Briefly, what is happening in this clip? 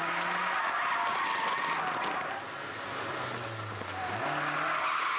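Nissan 240SX drifting, heard from inside the cabin: the tyres squeal almost without a break while the engine revs rise and fall through the slides. Several times the sound briefly drops away before the squeal and engine pick up again.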